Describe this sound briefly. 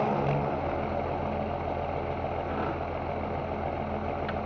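John Deere 6820 tractor's diesel engine running.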